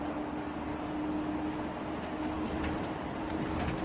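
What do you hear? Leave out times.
Car driving on a paved road, heard from inside: steady engine hum and road noise.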